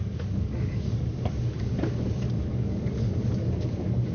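A VR InterCity passenger train heard from inside the carriage as it runs along the track: a steady low rumble with a few sharp clicks from the wheels on the track.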